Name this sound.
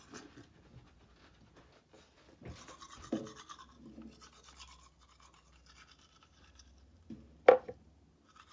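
toothbrush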